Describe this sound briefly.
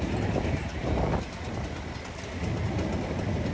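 Heavy thuds and clanks over a low rumble.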